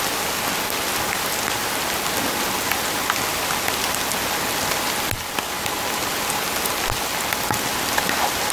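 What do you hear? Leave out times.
Light rain falling: a steady soft hiss with scattered sharp drips landing close by.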